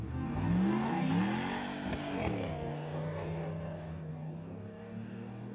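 Ram pickup truck's engine revving hard as the truck pulls away. The revs climb twice in quick succession, drop about two and a half seconds in, then hold steady as the truck moves off and grows fainter.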